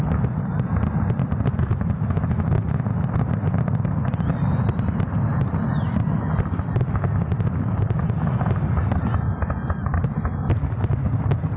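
Aerial fireworks going off in a dense, continuous barrage: deep booming shell bursts running together, with a rapid stream of sharp crackling pops on top.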